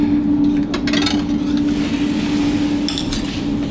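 Crockery and a metal ladle clinking at a canteen serving counter as soup is served into bowls and set on a tray. A few sharp clinks sound about a second in and again near the end, over a steady low hum.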